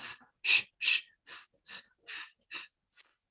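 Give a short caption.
A man sounding out a run of voiceless consonants one after another.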